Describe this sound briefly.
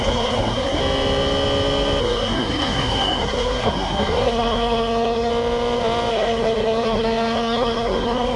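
Yamaha YZF-R6 inline-four sport bike with an MGP Growler exhaust, running hard at high revs through a long corner.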